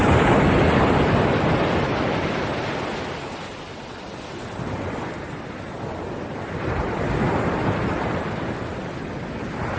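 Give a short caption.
Sea waves surging and breaking over rocks along a stony shore.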